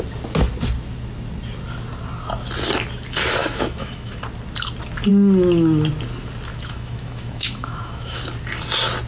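Close-miked eating sounds of a hot fried chicken drumstick: soft blowing on the hot meat, a brief falling vocal hum, then biting into the crispy coating near the end, with small mouth clicks throughout.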